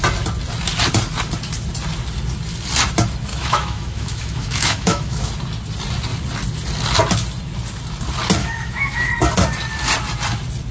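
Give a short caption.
Knife slicing through bunches of leafy greens held in the hand over a steel colander.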